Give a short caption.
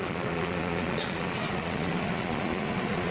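Volksbus 17.230 EOD city buses, their MWM 6.12TCE six-cylinder turbodiesel engines running under load as they drive off, the engine note rising and falling in pitch. Several separate passes, cut together.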